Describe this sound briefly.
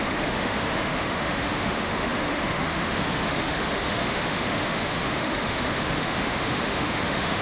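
Water from a small dam release rushing down a concrete spillway and churning into white foam.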